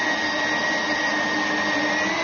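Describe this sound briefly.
Makita cordless portable band saw cutting through 50 by 50 steel angle: a loud, steady motor-and-blade whine whose pitch wavers slightly as it cuts.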